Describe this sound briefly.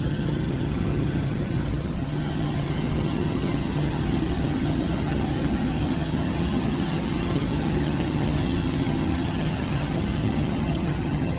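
Steady, loud apron noise of jet aircraft and ground equipment running.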